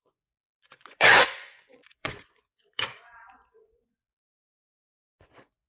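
Handling noises at a desk while packing small parts: a short loud rasp about a second in, then two sharp clacks under a second apart, the second with a brief rattle, and a faint tap near the end.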